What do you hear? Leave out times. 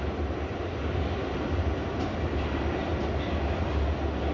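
R68 subway car running at speed through a tunnel, heard from inside the car: a steady rumble of wheels on rail, with scattered clacks as the wheels pass over rail joints.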